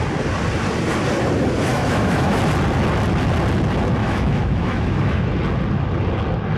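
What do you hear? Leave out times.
F/A-18 Hornet's twin General Electric F404 jet engines in afterburner on takeoff.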